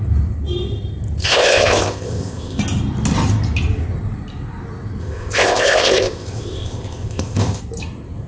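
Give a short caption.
Water poured by the glassful into a pressure cooker holding rice, toor dal and vegetables.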